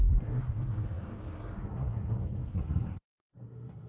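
A car driving on a gravel road, heard from inside the cabin: a heavy low rumble, then a steady hiss of tyre and road noise. It cuts off suddenly about three seconds in.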